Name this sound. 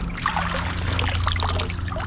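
magnet splash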